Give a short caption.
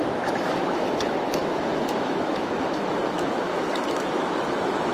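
Fast water of the Deschutes River rushing through a riffle, a steady rush with a few faint clicks over it.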